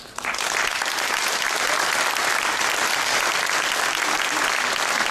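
Audience applauding, breaking out about half a second in and keeping up a dense clapping.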